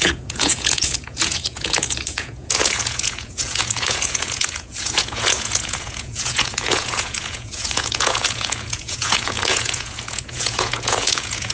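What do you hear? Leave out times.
Slime being pressed, squished and stretched by hand: a constant run of small sticky clicks, crackles and pops, some with a crunch from polymer clay slices pressed into the slime.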